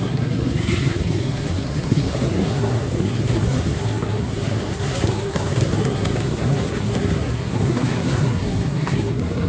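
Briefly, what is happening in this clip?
Street traffic: cars driving past close by with their engines running, a steady low noise throughout.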